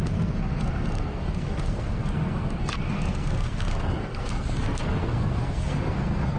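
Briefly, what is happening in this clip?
Wind buffeting the microphone on a fast bicycle descent: a steady low rumble.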